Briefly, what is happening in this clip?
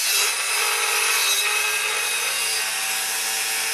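Angle grinder with an abrasive cut-off disc cutting through a flat, rusty steel bar: a continuous high grinding whine.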